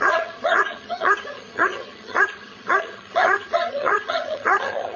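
Working dog barking hard and rhythmically at a helper in a Schutzhund bark-and-hold, about two sharp barks a second. The barking is the dog's signal that it has found the helper at the blind and is holding him.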